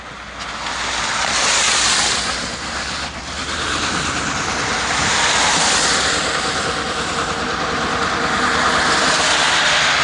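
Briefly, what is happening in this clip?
Freight train rolling past on diesel locomotives and freight cars.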